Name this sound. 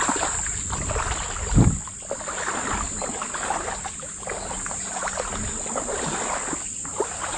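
wading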